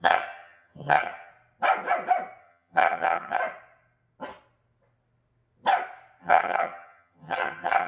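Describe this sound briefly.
Young Jindo dog barking repeatedly at its own reflection.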